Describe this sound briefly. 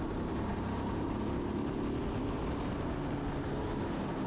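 Sodi SR5 rental kart's engine running flat out, heard close up from the kart, its pitch rising and falling with the throttle through the corners.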